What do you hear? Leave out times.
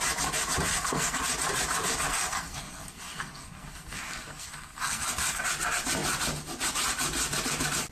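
A toothbrush scrubbing the old leather skin of a fireplace bellows in rapid, short back-and-forth strokes.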